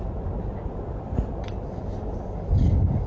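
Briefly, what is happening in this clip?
Hands handling a cleaning wipe and an iPad.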